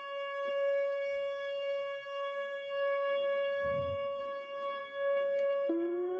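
Outdoor tornado warning siren sounding a steady tone. About five and a half seconds in it switches abruptly to a lower tone that slowly rises in pitch.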